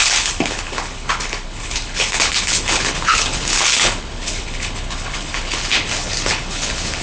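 Sellotape-wrapped parcel packaging being cut and pulled open by hand: irregular crinkling and tearing, with one louder tear about four seconds in.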